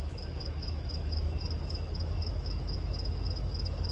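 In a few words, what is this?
cricket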